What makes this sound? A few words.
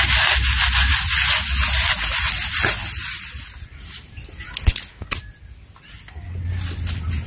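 dry grass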